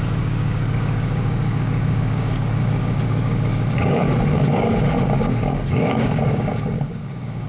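A car engine idling, then revved in two short bursts a little past halfway before settling back to idle.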